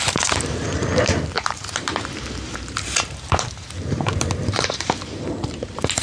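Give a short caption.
Clear plastic packaging on a cardboard header card crinkled and crackled in the hands close to the microphone.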